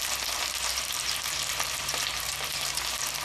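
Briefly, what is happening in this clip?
Chicken breasts sizzling and crackling in hot oil in a skillet.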